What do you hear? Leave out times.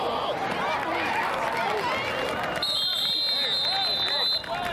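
Crowd voices shouting and cheering at a football game.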